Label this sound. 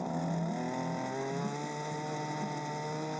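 string trimmer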